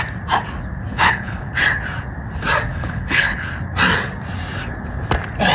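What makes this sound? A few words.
breathing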